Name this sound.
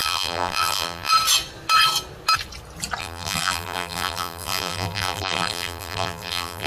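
spoon and bowl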